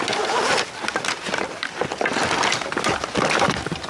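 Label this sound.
firewood sticks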